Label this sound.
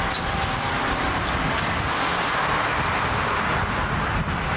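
vehicle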